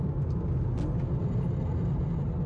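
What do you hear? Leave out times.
Mercedes-AMG A35's turbocharged four-cylinder engine pulling hard in Sport Plus mode, heard from inside the cabin: the engine note climbs in pitch several times as it accelerates through the gears, over a steady loud low drone of engine and road, with occasional short sharp cracks.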